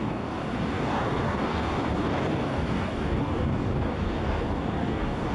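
Wind buffeting the microphone outdoors: a steady rushing noise with a low rumble, with no bird calls standing out.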